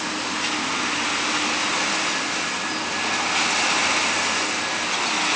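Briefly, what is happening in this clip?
Heavy diesel trucks driving over a railway level crossing: engines running over steady road noise.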